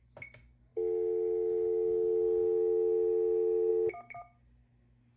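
Telephone dial tone on a line running through a Linksys VoIP adapter, heard from a business phone. A click comes first, then the tone holds steady for about three seconds and is cut off by two short touch-tone key beeps.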